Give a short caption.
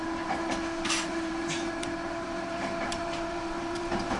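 Running sound inside a JR 311 series electric multiple unit.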